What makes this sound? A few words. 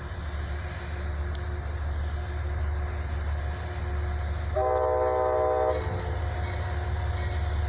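diesel locomotive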